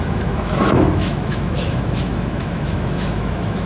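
One sharp knock about a second in, with a short ring, against faint handling noise during hand assembly of an excavator's hydraulic swing motor.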